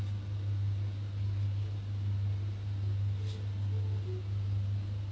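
A steady low hum that holds one pitch throughout.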